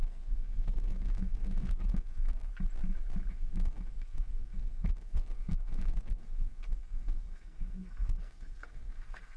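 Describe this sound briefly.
Bicycle rolling over a rough gravel and stony trail.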